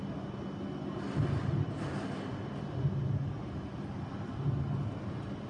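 Station platform ambience: a steady low rumble of trains and machinery that swells now and then, with a brief hiss about a second in.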